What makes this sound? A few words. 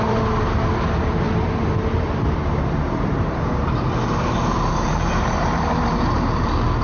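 locomotive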